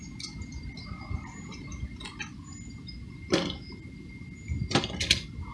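Handling noise over a steady low rumble: a few sharp clicks and knocks, one a little past halfway and two close together about a second later, as a brass twist hose nozzle and its blister packaging are handled.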